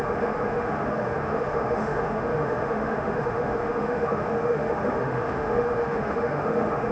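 Steady rush of water flowing into the flooded model tank, with an even hum under it.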